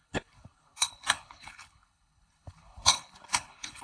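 Metal spoon clinking and scraping against a glass bowl while tossing cauliflower florets in wet batter. There are a few sharp clinks about a second in, and a quicker run of them around three seconds in.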